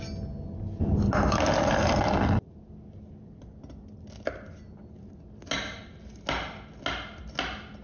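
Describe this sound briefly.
Knife chopping food on a cutting board.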